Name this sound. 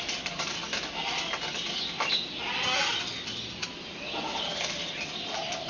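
snack mix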